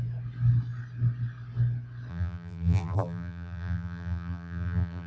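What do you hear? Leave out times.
A pen drawing lines on sketchbook paper.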